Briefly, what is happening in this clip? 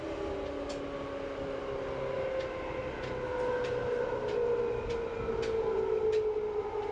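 Traction motors of a Seibu 2000 series electric train under way. After steady running, the motor whine falls in pitch over the last two-thirds as the train slows.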